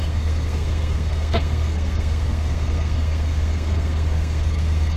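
Motor yacht's inboard engine running steadily under way, a low even drone heard from inside the wheelhouse, with one faint tick about one and a half seconds in.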